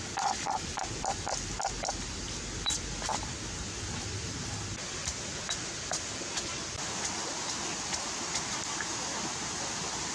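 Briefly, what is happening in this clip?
Stone pestle pounding chillies in a stone mortar.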